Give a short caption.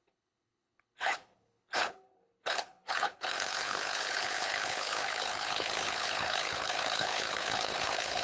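Bauer 20V cordless 1/4 in. hex impact driver driving a lag bolt: light handling clicks and a few short trigger bursts.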